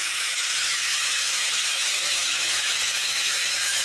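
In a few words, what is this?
angle grinder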